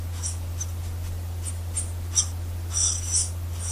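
Green Sharpie felt-tip marker writing on paper: a series of short, high-pitched squeaky strokes as symbols are written, with a slightly longer stroke about three seconds in. A steady low hum runs underneath.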